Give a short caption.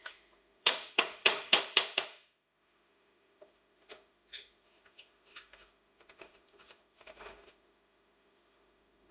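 Cordless impact wrench hammering bolts loose at a car's front hub.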